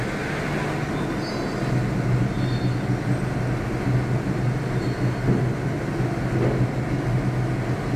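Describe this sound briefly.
DMG DMU60 monoBlock five-axis machining centre milling a metal part: a steady drone of the spindle and cutting, with a low hum underneath.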